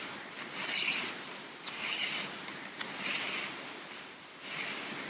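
Wool yarn being drawn through knitted stitches for a sewn rib bind-off, a soft rasping hiss with each pull, five pulls about a second apart.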